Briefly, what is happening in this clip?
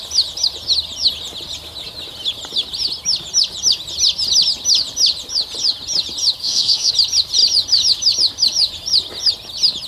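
A flock of Dong Tao chicks peeping without pause.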